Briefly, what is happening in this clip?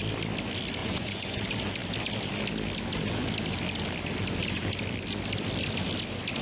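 Many hummingbirds swarming a feeder: the steady hum of their wings, with a dense, continuous patter of tiny clicks and chips over it.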